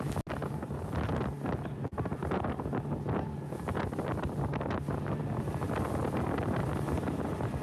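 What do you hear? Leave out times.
Wind buffeting the microphone aboard a fast rigid inflatable boat pounding through choppy water, over the steady drone of its motor, with water splashing and slapping against the hull.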